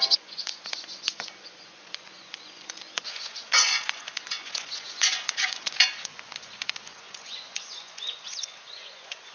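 Freshly lit kindling fire of axe-split wood crackling and popping in a steel fire pan, with a louder knock about four seconds in as split wood is laid on.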